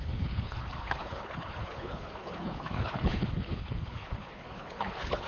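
Shallow stream rushing over rocks, with wind buffeting the microphone. A few sharp knocks and clicks come as stones are set around a bamboo rod holder to wedge it into the riverbed.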